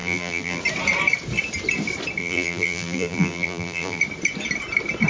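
A flock of sheep shuffling and feeding in straw, with a steady, finely pulsing high ringing throughout and a couple of short, faint low calls.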